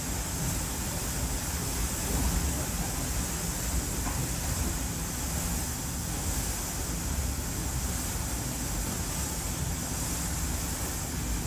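Caltrain passenger train running along the line with a steady low rumble. Near the end, a multi-tone train horn sounds once for about a second.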